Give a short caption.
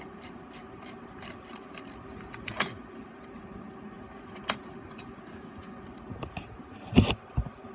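HP all-in-one inkjet printer running, with a steady mechanical hum and many light ticks and clicks from its mechanism.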